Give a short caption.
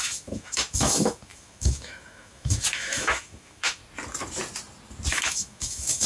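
Loose paper pages of old children's picture books being handled and shuffled on a tabletop.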